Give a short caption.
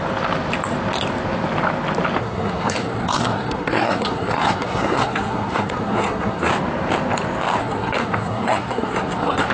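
Close-miked eating sounds: biting and chewing mouthfuls of fish curry and rice and crisp cucumber, heard as irregular crunches and clicks.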